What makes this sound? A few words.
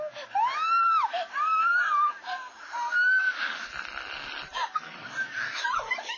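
voice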